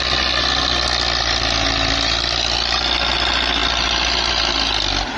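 Belarus MTZ tractor's diesel engine running steadily under load as it pulls a cultivator through the soil in fourth gear, no longer bogging down now that its pump has been redone. The low engine note drops away briefly near the end.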